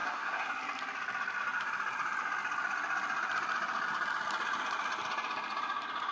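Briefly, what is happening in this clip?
Sound decoder in a Heljan OO gauge model of the North British 10800 diesel locomotive, playing its diesel engine sound through a small upgraded speaker as the model runs. It grows louder as the model approaches and eases off as it passes.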